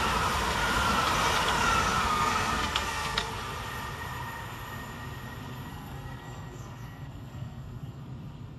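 A pair of Class 387 Electrostar electric multiple units running through the station, with a loud rush of wheels on rail and a whine falling in pitch as the train goes past. The sound then fades steadily as the train draws away.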